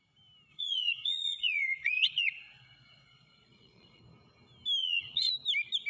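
Oriental magpie-robin singing: two bursts of loud, whistled phrases with sliding notes, about half a second in and again about four and a half seconds in.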